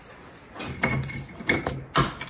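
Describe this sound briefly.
Scattered light clicks and rubbing as gloved hands work an O-ring on a Kubota B21 hydraulic cylinder's metal gland cap.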